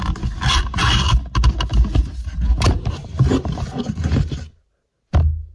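Handling noise from a camera being gripped and moved by hand: irregular rubbing and scraping with sharp knocks and a low rumble on the microphone. It cuts off suddenly about four and a half seconds in, and one short scrape follows.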